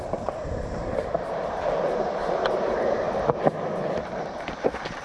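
Skateboard wheels rolling over concrete: a steady rolling rumble with a few short clicks along the way.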